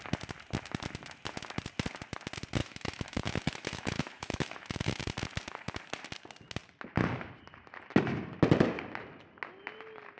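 A firework spraying a shower of sparks, crackling rapidly and densely. It stops about six seconds in, followed by a few louder separate pops.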